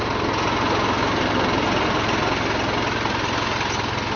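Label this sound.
truck engine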